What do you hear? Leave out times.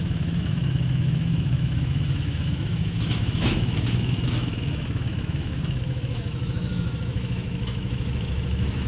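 A small motorcycle engine running steadily close by.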